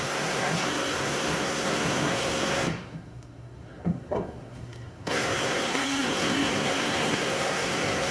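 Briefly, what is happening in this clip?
A cordless drill boring out the window regulator's mounting rivets in a steel car door panel.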